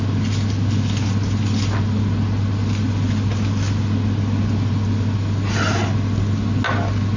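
A steady low hum, with a brief rustle about five and a half seconds in and a single sharp knock a second later.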